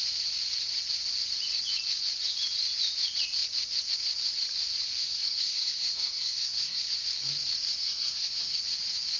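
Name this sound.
insects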